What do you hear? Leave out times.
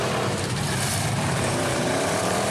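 Many demolition derby car engines running and revving hard together, rising and falling in pitch again and again, with a few sharp bangs of cars crashing into one another.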